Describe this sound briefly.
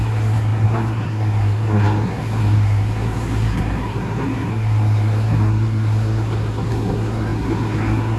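Caterpillar 320 GC excavator's diesel engine running steadily at working speed, its hum swelling and easing as it digs.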